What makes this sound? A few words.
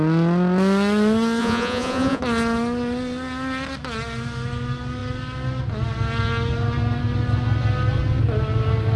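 rally car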